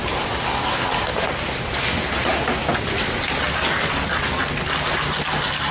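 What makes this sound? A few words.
metal frame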